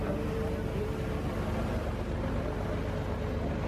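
Engine of a river passenger launch running steadily, with a low, rapid pulsing drone.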